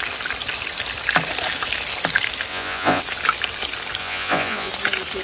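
Cornflour-coated chicken pieces sizzling steadily as they shallow-fry in hot oil. A metal spoon knocks against the pan a few times as the pieces are stirred and turned, sharpest about two and a half seconds in.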